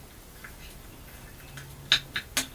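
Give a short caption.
Kitchen knife slicing a peeled cucumber into strips on a wooden cutting board: sharp taps of the blade on the board at irregular intervals, several in quick runs of three.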